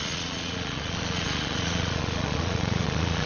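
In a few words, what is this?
car engine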